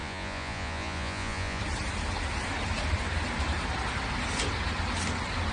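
Steady low outdoor background rumble with no barking, and a couple of faint ticks near the end.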